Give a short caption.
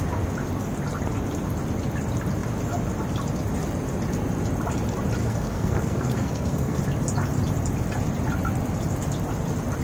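Water from a small stone fountain trickling and dripping into a fish pond, with many small scattered drips and splashes over a steady low wash.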